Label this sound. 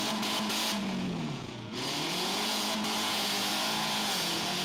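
car engine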